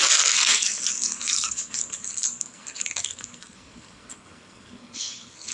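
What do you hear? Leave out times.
Paper burger wrapper crinkling and rustling as it is handled around a burger, in two bouts.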